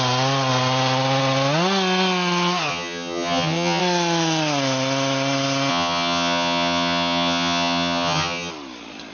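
Stihl two-stroke chainsaw cutting into a standing tree trunk near its base at full throttle, its pitch dropping as the chain bites into the wood. It eases off briefly about two and a half seconds in, revs up and cuts again steadily, then drops back near the end.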